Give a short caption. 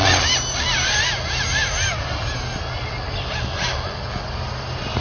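Radio-controlled aerobatic helicopter flying at a distance, its whine wavering up and down in pitch as it manoeuvres, over a steady low rumble.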